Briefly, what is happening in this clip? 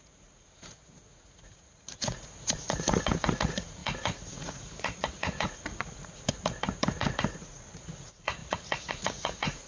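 Knife chopping on a wooden cutting board.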